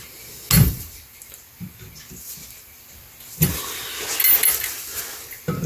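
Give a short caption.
Steel bench vise being cranked tight to squeeze a cut chain link closed: metal clicks and knocks from the vise handle.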